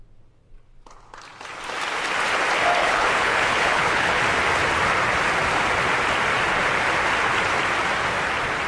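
Audience applauding, swelling in about a second in and then holding steady, easing off slightly near the end.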